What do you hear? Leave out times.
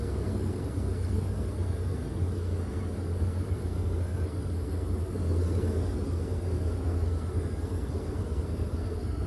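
Cabin noise of a DHC-8 Q400 turboprop rolling along the runway just after touchdown: its Pratt & Whitney PW150A engines and six-bladed propellers make a steady low drone over a rushing noise.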